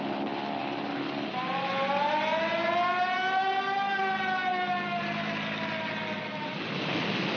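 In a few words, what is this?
forest fire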